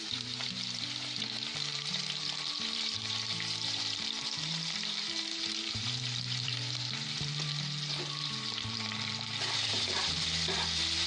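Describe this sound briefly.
Sliced onions sizzling in hot oil with cumin seeds in a metal kadai, stirred with a metal spoon that clicks and scrapes against the pan.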